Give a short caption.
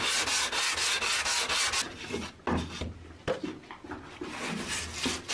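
Small wooden parts of a coffee grinder rubbed rapidly back and forth by hand on a sheet of sandpaper laid flat on a wooden bench, giving a fast scratchy rasp.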